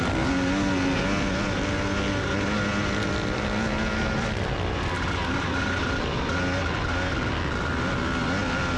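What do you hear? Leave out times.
Motors running in a steady drone, with several whining tones that hold a near-constant pitch and waver slightly.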